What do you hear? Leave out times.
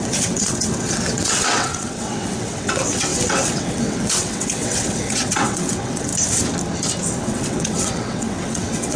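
Wood fire crackling in a metal drum barbecue, with irregular sharp pops and snaps. A metal poker stirs and knocks the burning wood, adding clinks and scrapes.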